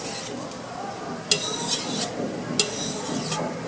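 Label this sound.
whetstone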